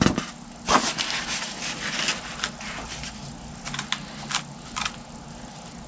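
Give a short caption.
Paper instruction sheets rustling and crinkling as they are handled and a booklet's pages are turned.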